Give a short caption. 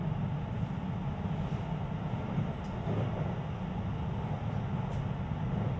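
Interior running noise of a Sotetsu 20000 series electric train travelling between stations: a steady rumble of the wheels on the rails, with a few faint clicks.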